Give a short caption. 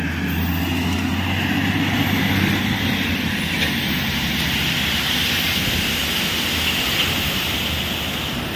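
Heavy diesel machinery running with a deep, steady engine note.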